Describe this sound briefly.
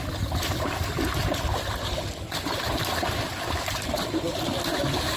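Carp thrashing and splashing in shallow water trapped inside a net enclosure. Scattered sharp knocks come through now and then.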